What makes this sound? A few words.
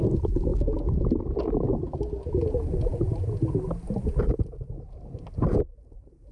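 underwater noise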